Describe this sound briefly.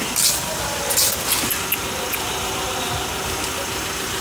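A vehicle engine idling steadily.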